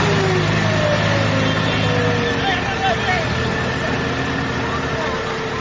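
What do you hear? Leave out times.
Tractor diesel engine revved up hard under load, pulling a mud-stuck tractor and loaded trolley.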